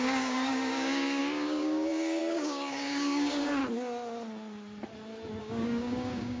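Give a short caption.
Peugeot 306 Maxi rally car's engine at high revs.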